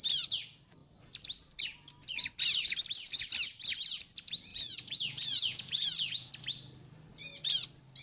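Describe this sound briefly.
Bar-winged prinia (ciblek) singing vigorously: rapid high-pitched chirps and repeated trilled phrases, with a few short breaks.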